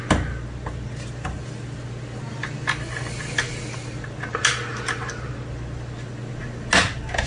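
Plastic retaining clips of an MSI GE75 laptop's bottom cover popping loose as plastic pry tools work along the seam: a few sharp clicks, the loudest about three-quarters of the way through, with fainter ticks between and a low steady hum underneath.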